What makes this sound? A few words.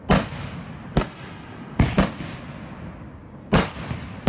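fireworks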